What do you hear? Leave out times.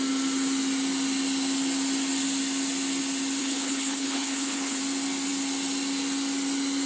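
Agaro 1000 W nutri blender motor running at speed, grinding roasted dried red chillies into powder: a steady hum with a hiss of the blades working through the chilli.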